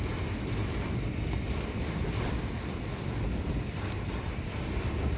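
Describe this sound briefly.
Wind and heavy rain of a thunderstorm, the wind buffeting the microphone in a loud, steady low noise.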